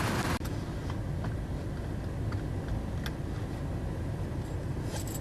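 Outdoor traffic noise that cuts off abruptly under half a second in. A quieter low steady hum follows, with a few faint scattered clicks.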